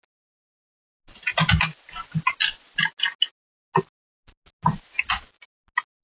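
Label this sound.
computer mouse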